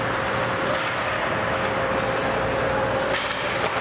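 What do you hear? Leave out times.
Ice hockey game noise in an echoing indoor rink: spectators' chatter and the scrape of skates.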